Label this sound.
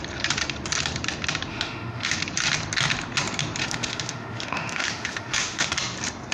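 plastic toy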